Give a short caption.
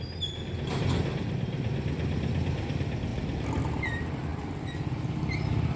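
Street traffic: a steady low engine rumble from motor vehicles such as an auto-rickshaw, motorbikes and a truck.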